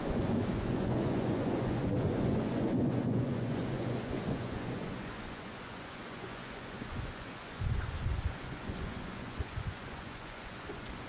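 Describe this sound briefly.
Heavy rain falling steadily.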